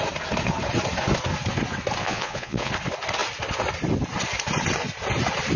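Live fish flopping and slapping inside a hoop-framed cage net hauled onto a muddy lakeshore: irregular thumps and splashes.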